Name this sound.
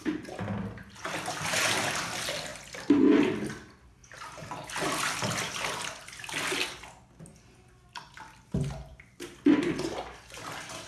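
bathwater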